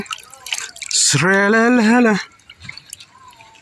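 Liquid dripping and splashing as raw chicken is lifted out of a basin of liquid. About one and a half seconds in, a person's voice holds one long note, louder than the dripping.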